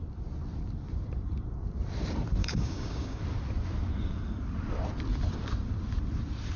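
Handling noise: a low steady rumble with faint clicks, and one sharp knock about two and a half seconds in.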